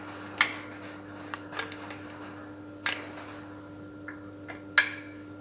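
A handful of sharp, light metallic clicks and taps, irregularly spaced, as a long-shanked hand tool knocks against the steel bearing support and parts inside a Massey Ferguson gearbox housing; the loudest come about half a second in and near the end, over a faint steady hum.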